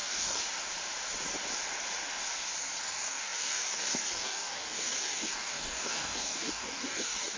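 Steady rushing noise of CLAAS combine harvesters working far across the field, mixed with wind on the microphone. Short low thumps from gusts come and go, more often near the end.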